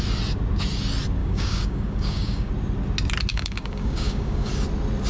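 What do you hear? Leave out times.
Aerosol spray-paint can hissing in a string of short bursts.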